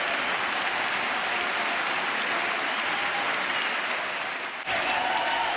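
Crowd applause, steady clapping that dips briefly and cuts back in abruptly about four and a half seconds in.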